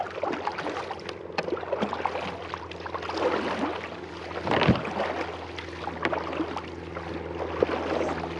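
Wooden canoe paddles stroking through river water, with repeated splashes, drips and small knocks as the blades dip and pull, over a steady rush of water. The loudest splash comes about halfway through.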